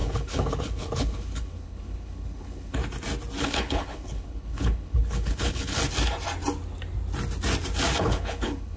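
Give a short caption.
Kitchen knife dicing a peeled onion on a wooden cutting board: irregular knocks of the blade on the board, a few of them sharper, with soft slicing and scraping between.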